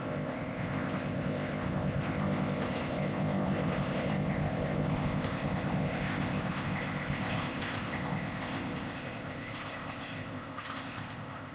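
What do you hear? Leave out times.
Korail Line 1 electric commuter train passing on a far track.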